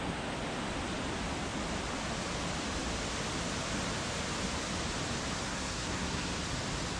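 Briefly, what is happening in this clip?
Waterfall in heavy flow, a loud steady rush of water cascading down stepped rock ledges into the pool below.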